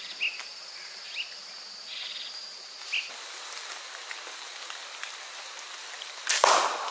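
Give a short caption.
Mechanical slingshot rifle being shot at a hanging glass bottle: scattered sharp clicks and snaps over a faint outdoor background.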